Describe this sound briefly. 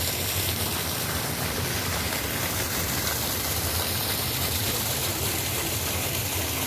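A garden fountain's single vertical water jet splashing down into its basin.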